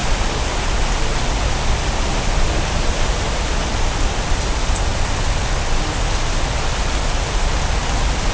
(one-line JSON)
{"title": "Dorridge, West Midlands, UK - Garden 10", "date": "2013-08-13 12:00:00", "description": "3 minute recording of my back garden recorded on a Yamaha Pocketrak", "latitude": "52.38", "longitude": "-1.76", "altitude": "129", "timezone": "Europe/London"}